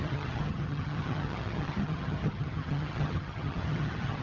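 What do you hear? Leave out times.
Wind buffeting the microphone in uneven gusts, with a low rumble over a steady rushing hiss.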